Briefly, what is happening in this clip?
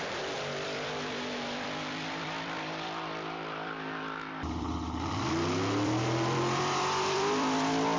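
1960s drag racing cars' engines at full throttle down the strip, climbing in pitch through each gear and dropping at the shifts. Several runs follow one another, with the sound changing abruptly at each cut.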